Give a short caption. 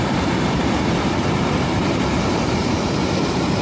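A small waterfall and cascading mountain creek: a steady rush of water splashing over mossy rocks.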